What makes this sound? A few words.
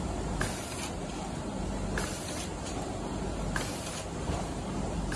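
hot foiling machine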